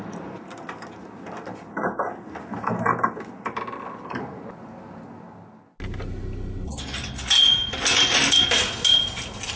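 A few soft knocks and rustles that fade out, then, after a cut, a low steady hum with a quick run of metallic clinking and jingling in the last few seconds.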